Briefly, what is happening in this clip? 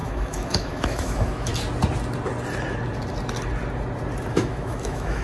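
Shepherd dog gnawing a hard chew bone: wet chewing with irregular sharp clicks of teeth on the bone.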